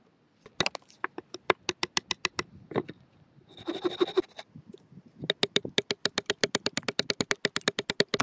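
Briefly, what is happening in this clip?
A wooden cup being carved from a log with a carving gouge and a hatchet.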